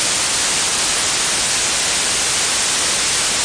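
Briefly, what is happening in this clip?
Loud, steady static hiss, strongest in the high end, unchanging throughout, with no speech or other sound heard through it.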